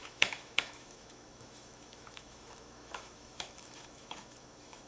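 Metal spoon stirring a thick, wet chili-powder seasoning paste in a bowl: soft squishy mixing, with sharp clicks of the spoon against the bowl. The three loudest clicks come in the first second, and a few softer ones follow.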